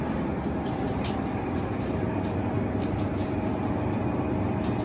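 Steady low background rumble of a room with a faint hum, and a few light clicks.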